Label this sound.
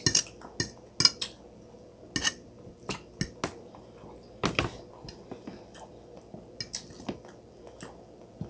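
chewing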